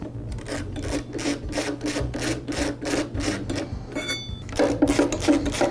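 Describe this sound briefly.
Long screwdriver turning cylinder screws into a Husqvarna backpack blower's engine.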